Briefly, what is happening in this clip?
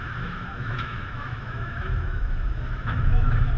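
Ice hockey play on the rink: skate blades scraping and hissing on the ice, with a few short sharp clicks of sticks and puck.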